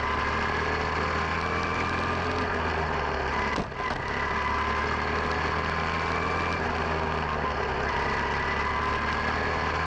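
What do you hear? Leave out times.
Quarter midget race car's small single-cylinder engine running at speed, heard on board.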